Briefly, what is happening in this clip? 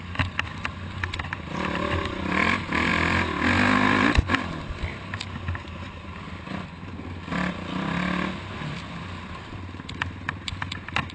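Yamaha YFZ 450R quad's single-cylinder four-stroke engine revving up and easing off again and again as it is raced along a rough trail, with several sharp knocks and clatter from the machine over the bumps.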